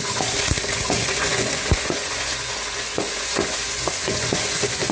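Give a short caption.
Sliced red onions sizzling in hot cooking oil in a pot.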